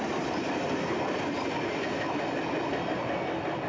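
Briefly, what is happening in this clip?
Covered hopper cars of a freight train rolling past at close range, a steady loud rumble from the wheels on the rails.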